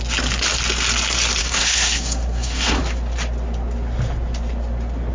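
Foil wrappers of football trading-card packs crinkling and tearing as packs are ripped open, with one sharp click about two and a half seconds in, then only a low steady hum.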